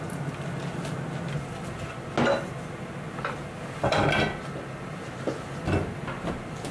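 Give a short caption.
A few sharp knocks of kitchen utensils on a wooden cutting board and pot.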